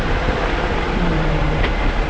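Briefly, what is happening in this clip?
Jeep driving on a rough, muddy off-road trail, heard from inside the cabin: a steady low rumble of engine and tyres.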